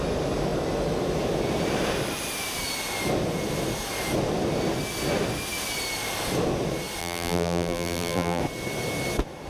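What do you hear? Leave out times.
Jet turbine engine of a jet-powered drag truck running with a loud roar and a high, wavering turbine whine.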